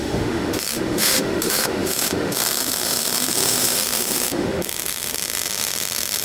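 Wire-feed (MIG) welding arc crackling on steel: a few short tack bursts, then two longer welds of about two seconds each with a brief break between them.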